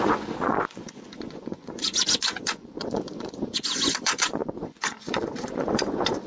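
Cordless drill driving screws into pallet-wood boards in short bursts, with sharp clicks and knocks of wood. The bursts come in two clusters, about one and a half seconds in and about three and a half seconds in, and a few single clicks follow.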